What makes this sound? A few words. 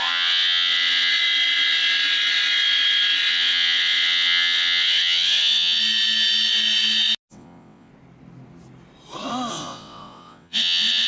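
drone motors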